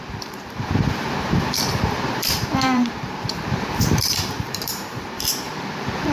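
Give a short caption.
Wooden jigsaw puzzle pieces clicking and tapping against a tile floor as they are pulled out and shuffled around, a string of short sharp knocks.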